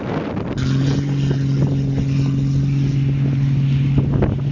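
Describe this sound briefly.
Heavy wind buffeting the microphone.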